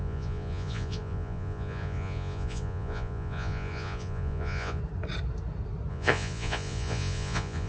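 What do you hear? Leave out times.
Food prep by hand: a spoon scooping diced cooked beets from a pot.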